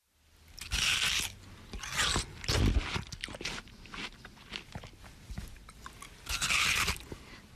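A person biting into watermelon and chewing it: a series of separate bites and chews starting just under a second in. The two loudest bites come about a second in and near the end, with smaller chewing sounds in between.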